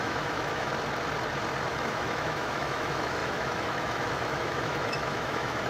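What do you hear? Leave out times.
Old metal lathe running steadily, its motor and geared headstock giving a constant hum.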